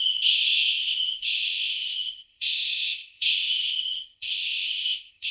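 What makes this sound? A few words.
fire alarm horn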